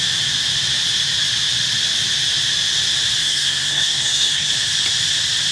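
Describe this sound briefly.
Steady chorus of insects, a continuous high-pitched drone that does not change.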